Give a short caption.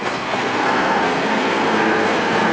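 Tobu Tojo Line electric commuter train passing close by over a level crossing, its wheels clattering over the rail joints with scattered sharp clicks.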